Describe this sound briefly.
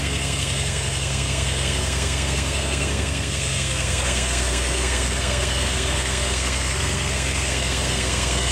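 Minneapolis-Moline six-cylinder 605 cubic inch engine running steadily, driving a Frick sawmill's large circular blade as it rips boards from a hickory log.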